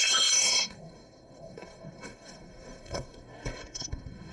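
A short, loud metallic clang that rings for under a second, then a few light metal clicks: the steel crank handle of a car's scissor jack being handled against the jack after a wheel change.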